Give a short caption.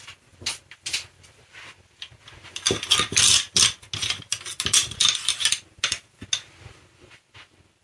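Bamboo jar lids and small bamboo spoons being handled and set down on a cotton tea towel: scattered soft wooden taps and clicks.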